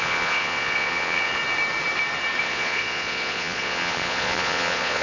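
O-gauge three-rail model train rolling along its track with a steady running noise from wheels and cars. A thin, steady high whine sounds over it for the first three seconds or so, then fades.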